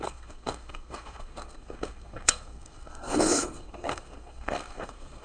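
Close-up chewing and crunching of spicy napa cabbage kimchi with rice: a steady run of crisp crunches several times a second. A sharp click comes about two and a half seconds in, followed by a short, louder noisy rush as the next mouthful goes in.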